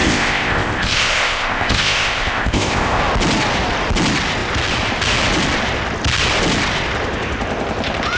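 Film soundtrack of battle: dense gunfire and explosions, with a sharp blast about every three-quarters of a second over continuous shooting, each blast trailing off.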